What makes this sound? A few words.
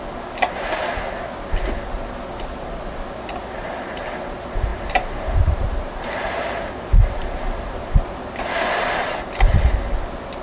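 computer mouse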